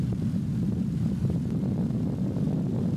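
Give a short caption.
MD 530F Cayuse Warrior helicopter's turboshaft engine and rotor running steadily in flight, heard from inside the cockpit as a steady hum with a high whine.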